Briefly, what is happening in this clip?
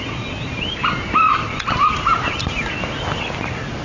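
Dawn chorus: many small birds chirping and twittering together throughout.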